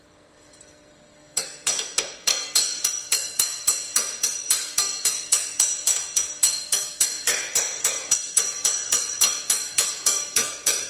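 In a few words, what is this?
hammer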